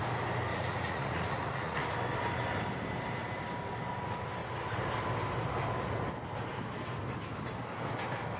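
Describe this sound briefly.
Loaded covered hopper freight cars rolling past at slow speed, their wheels clicking over rail joints with a steady rumble.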